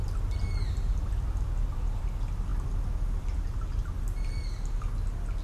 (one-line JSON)
{"title": "Friedhof Columbiadamm, Berlin - midnight ambience /w owl, dripping water and distant party", "date": "2020-06-18", "description": "midnight at the cemetery Friedhof Columbiadamm, an teenage owl (Asio otus, Waldohreule) is calling, water dripping from a leaking tap, sounds of a remote party in Hasenheide park, the always present city drone\n(Sony PCM D50, Primo EM172)", "latitude": "52.48", "longitude": "13.41", "altitude": "50", "timezone": "Europe/Berlin"}